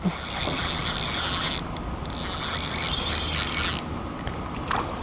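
Spinning fishing reel being wound in with a fish on the line, its gears whirring in two runs of winding of nearly two seconds each, with a short pause between.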